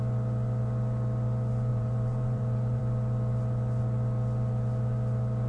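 Steady low electrical hum with a few fainter steady higher tones over a light hiss, unchanging throughout.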